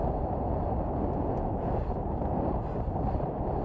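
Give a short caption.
Steady wind rush over the camera microphone and rumble from a mountain bike riding fast down a wet dirt trail, with faint scattered clicks and rattles.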